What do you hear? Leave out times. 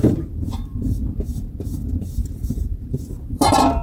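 Metal kettle and cooking pots being handled, with scattered clinks and knocks.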